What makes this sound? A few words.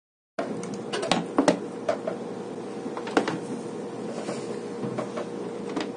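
microphone hiss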